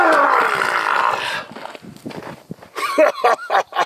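A man's loud roaring yell, about a second and a half long and falling in pitch, as he throws a kick; then a run of short, sharp shouts near the end.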